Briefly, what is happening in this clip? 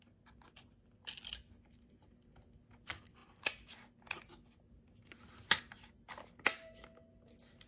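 Olympus Trip AF 50 35mm compact film camera being handled: sharp plastic clicks and snaps from its battery cover and hinged back door opening and shutting, and from a film cartridge being set in its chamber, with light rubbing between them.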